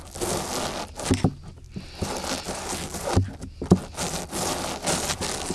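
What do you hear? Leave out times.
A wet spoolie brushed and rubbed inside the silicone ear of a binaural microphone: close, crackly scratching and rustling, with a few sharp bumps where it knocks the ear.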